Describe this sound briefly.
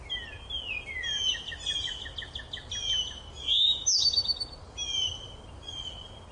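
Chorus of songbirds.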